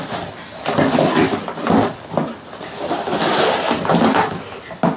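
Cardboard box and plastic wrapping being handled and rustled while a boxed cooking pan is unpacked, with scattered knocks and a longer crinkling stretch about three and a half seconds in.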